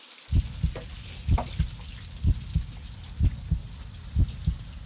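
Dumplings frying in a pan with a faint sizzle as the steaming water cooks off. From about half a second in, a heartbeat-like double thump repeats about once a second, louder than the sizzle.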